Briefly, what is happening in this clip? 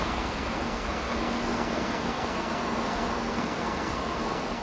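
N700A Shinkansen train passing at high speed, about 260 km/h.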